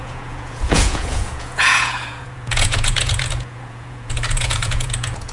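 A heavy thump about a second in as a person drops into a leather office chair, followed by a short rustle and two runs of rapid clicking.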